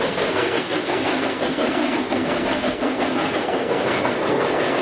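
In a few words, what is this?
train wagons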